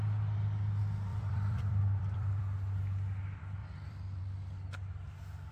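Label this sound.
truck engine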